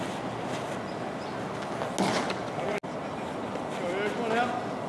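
Baseball pitch smacking into the catcher's mitt: one sharp pop about two seconds in, over a steady background hiss. A short call from a voice follows near the end.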